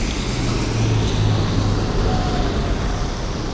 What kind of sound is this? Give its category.
Sound effects > Vehicles